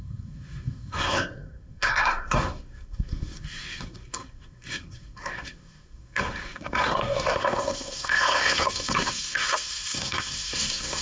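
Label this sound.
frying food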